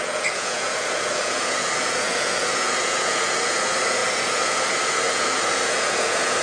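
Handheld hair dryer blowing steadily, a constant whoosh of air with a faint motor hum, aimed at a wig cap on the head. A small click about half a second in.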